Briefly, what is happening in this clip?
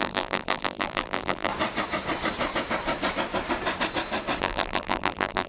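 BR Standard Class 2MT 2-6-0 steam locomotive 78022 pulling a train of coaches under steam, its exhaust beating in a fast, even rhythm throughout.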